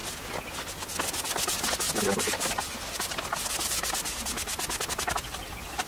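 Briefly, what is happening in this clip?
Light adhesive-backed poster-map paper crackling and rustling as its backing is peeled away, with repeated rubbing strokes of a squeegee-style applicator smoothing the paper onto the desk surface.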